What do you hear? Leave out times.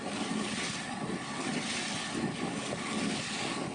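Motorized outrigger boat under way: its engine running steadily beneath the rush and splash of water along the hull, with wind gusting on the microphone.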